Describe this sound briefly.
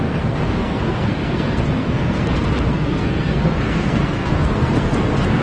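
Steady rush of river water running over rocks, with a low rumble underneath.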